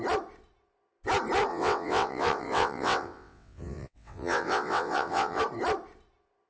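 A dog barking fast, about six barks a second, in runs of about two seconds broken by short silences.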